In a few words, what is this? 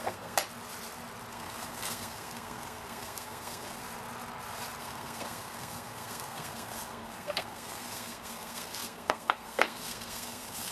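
spoon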